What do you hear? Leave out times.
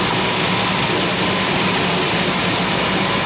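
Concrete mixer truck running steadily, a continuous mechanical drone with faint whining tones drifting in and out.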